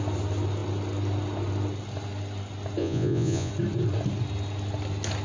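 Lamb offal simmering in dark soy sauce and its own juices in a cast-iron pot, a steady sizzling hiss, with a few soft knocks about two and a half seconds in.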